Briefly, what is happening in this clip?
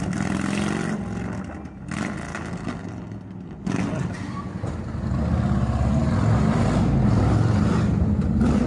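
Harley-Davidson V-twin motorcycle engine running and revving as the bike pulls away, its pitch rising and falling.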